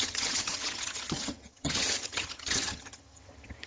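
Clear plastic bag around a headlight projector shroud crinkling as it is handled, in two spells of about a second each, the second ending about three seconds in.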